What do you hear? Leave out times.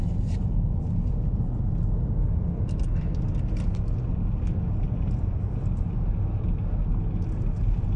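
Steady road and engine rumble inside a moving car's cabin, with scattered faint ticks and rattles.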